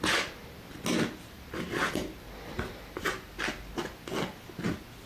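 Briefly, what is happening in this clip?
Palette knife scraping and spreading texture paste on canvas: a string of short, uneven scrapes.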